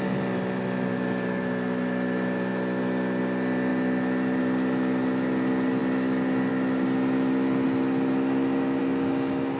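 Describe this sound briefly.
MZ ETZ 250's single-cylinder two-stroke engine running under way, heard onboard with wind noise over the microphone.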